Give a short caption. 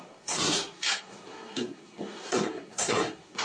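Drawers of a bedside supply cart being pulled open and pushed shut as supplies are searched: after a quiet start, a string of sharp knocks and bangs.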